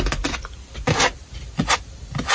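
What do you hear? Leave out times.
Long fingernails tapping and scratching on the leather interior of a Ford Mustang: first on the centre console armrest, later on the seat's headrest and seat back. Sharp separate taps mix with runs of quick scratching strokes.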